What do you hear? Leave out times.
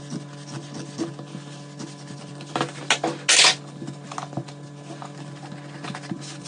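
Denim fabric being handled, rubbed and smoothed around a container, with scattered rustles, light knocks and scissors cutting the denim.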